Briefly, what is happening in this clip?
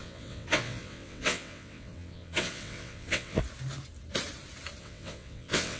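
Banana plant being chopped by hand: about nine sharp chopping cracks at irregular intervals as leaf stalks are cut, with leaves rustling between the strikes.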